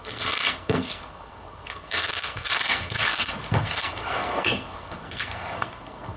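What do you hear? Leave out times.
Plastic Lego bricks being handled and snapped together.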